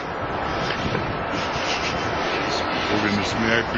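Loud, steady noise on the soundtrack of a television news broadcast, starting abruptly. A man's voice comes in faintly under it after about three seconds.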